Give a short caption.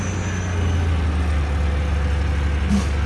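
Cat 320B excavator's diesel engine running under load while it digs and loads a dump truck, the engine note rising and falling, with a thin high whine coming and going several times.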